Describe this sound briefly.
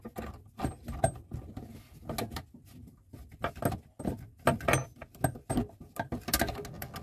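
Irregular clicks, knocks and rattles of hands handling a kitchen mixer tap's fixing parts under the sink.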